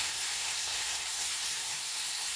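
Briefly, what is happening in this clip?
Milwaukee cordless electric ratchet running steadily, turning a tap held in an 8-point socket to chase the threads of a bolt hole in a driveshaft yoke that was clogged by dirt dauber nests.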